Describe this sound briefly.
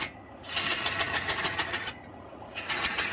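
Hand-held steel chisel cutting into a large wooden log spinning on a belt-driven lathe.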